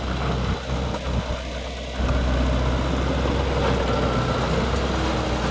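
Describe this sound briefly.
Heavy diesel engine of earthmoving machinery running steadily with a deep, loud hum.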